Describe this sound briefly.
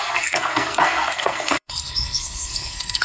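Lime whitewash stirred by hand in a metal bucket: irregular wet sloshing and splashing.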